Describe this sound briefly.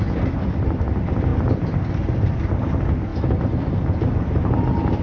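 Cabin running noise of an Osaka Metro New Tram rubber-tyred automated guideway car under way: a steady low rumble.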